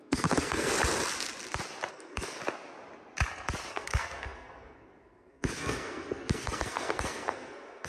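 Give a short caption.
Consumer 1.4G aerial fireworks firing a rapid string of shots.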